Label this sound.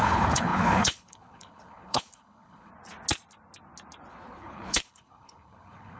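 pistol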